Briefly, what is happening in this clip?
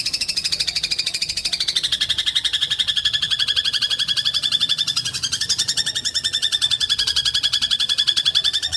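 Masteran bird-training recording: a rapid, unbroken high trill that steps up and down in pitch.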